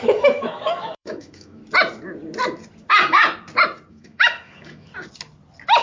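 Puppy barking at a cat perched out of reach on a chair: a run of short, separate barks spread over several seconds, with two loud ones close together near the middle.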